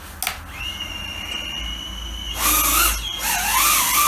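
Mobula 8 micro FPV drone's small brushless motors: a click, then a steady high whine as the motors spin at idle. About two and a half seconds in they throttle up and the drone takes off, with a louder whine that wavers in pitch.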